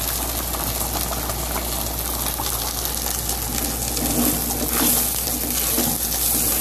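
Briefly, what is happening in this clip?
Rice sizzling in hot oil in an aluminium pan while being stirred with a plastic spatula.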